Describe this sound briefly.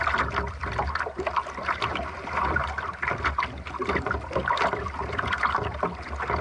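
Water sloshing and splashing against the hull of a small sailing dinghy under way, a steady unbroken wash.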